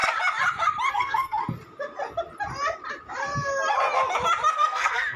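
Rapid, high-pitched cackling whose pitch keeps jumping and bending.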